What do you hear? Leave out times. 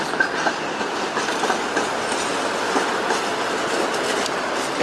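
Articulated tram passing close by. After a quieter start.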